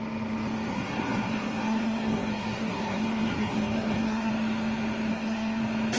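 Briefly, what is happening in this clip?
International flatbed tow truck's engine running steadily with an even hum.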